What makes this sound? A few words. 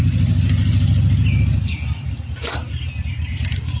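engine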